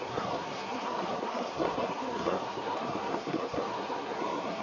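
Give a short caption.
Ascot R600 wood brushing (distressing) machine running: a steady mechanical whir of its motors and spinning brushes, with a thin high hum.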